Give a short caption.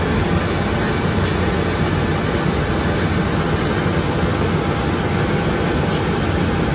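Heavy harvest machinery running.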